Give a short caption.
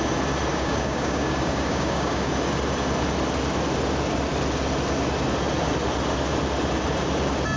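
Helicopter cabin noise: a steady low drone of the engine and rotor under an even rush of air, holding the same level throughout.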